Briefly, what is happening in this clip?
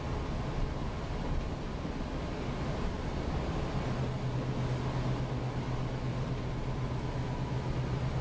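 Interior ride noise of a New Flyer Xcelsior XD40 diesel bus under way: the rear-mounted Cummins ISL9 engine droning low under a steady rush of road and air noise.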